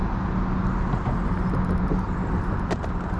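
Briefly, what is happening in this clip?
Steady rumble and hum of passing road traffic.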